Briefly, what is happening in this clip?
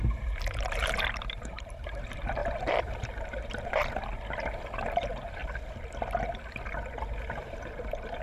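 Pool water heard through a submerged camera: a steady gurgling, rushing water sound with a low rumble.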